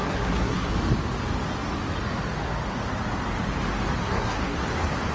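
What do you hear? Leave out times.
Steady noise of heavy multi-lane highway traffic passing, with a strong low rumble.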